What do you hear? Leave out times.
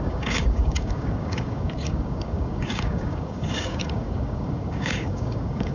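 A QSP Bison knife's flat-ground D2 blade slicing dry-cured salami on a wooden board: faint, scattered clicks and soft cuts as the blade goes through the sausage and taps the wood.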